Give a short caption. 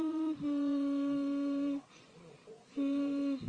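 A person humming a slow, lullaby-like tune: held, steady notes in short phrases of two or three, with brief pauses between phrases.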